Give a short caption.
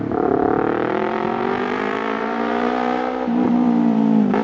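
2015 Yamaha YZF-R3's 321 cc parallel twin on a full Akrapovic titanium exhaust without dB killer, revving hard through the gears as the bike passes.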